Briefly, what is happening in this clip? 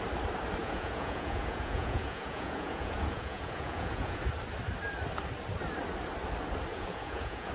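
Rushing water of a rocky river: a steady, loud rush with a low rumble underneath.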